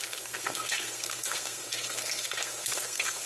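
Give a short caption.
Quail eggs frying in a cast-iron skillet, with a continuous sizzle and fine crackle of spitting fat.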